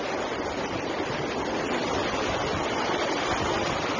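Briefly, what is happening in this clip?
Strong storm wind and surf blending into one steady rushing noise, with gusts buffeting the microphone in irregular low thumps.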